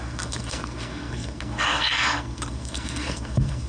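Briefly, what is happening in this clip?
Small bottle of gold metallic alcohol-ink mixative shaken hard.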